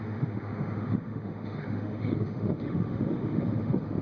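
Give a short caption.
Wind buffeting the phone's microphone, a low rumble that swells and fades in uneven gusts.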